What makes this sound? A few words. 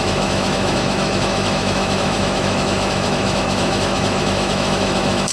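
room tone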